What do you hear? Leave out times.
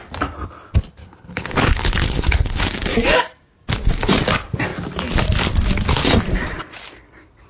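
Cardboard being bitten, torn and chewed.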